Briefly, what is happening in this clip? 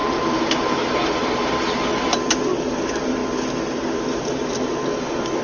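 Cabin noise of an ATR 72 taxiing: a steady drone from its twin turboprop engines and propellers.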